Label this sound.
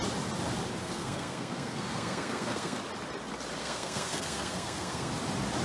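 ocean waves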